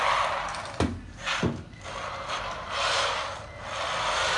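Kyosho Mini-Z AWD RC drift car sliding across a smooth floor, its tyres scrubbing and its small electric motor running, in swells that rise and fall as it drifts through turns. Two short clicks come a little after a second in.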